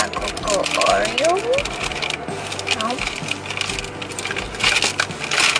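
Scattered crackly clicks and rustling from hot cocoa Oreo cookies being handled and bitten, densest about half a second in and again near the end. Brief wordless voice sounds come about half a second in.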